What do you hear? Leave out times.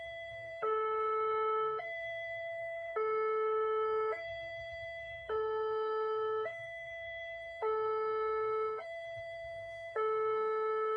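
Railway level-crossing warning alarm sounding while the barrier is down and a train passes.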